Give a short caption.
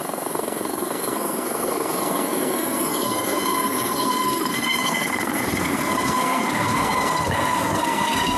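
Aérospatiale AS365 Dauphin twin-turbine helicopter running. First comes a loud, dense rotor and turbine noise heard inside the cockpit.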